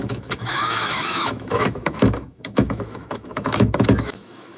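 Cordless drill/driver with a socket spinning a nut down on a U-bolt wire rope clip, in one burst of about a second near the start, its pitch rising and falling. After it come a few short clicks and knocks of metal being handled.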